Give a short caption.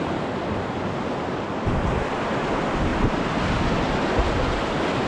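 Rushing river whitewater.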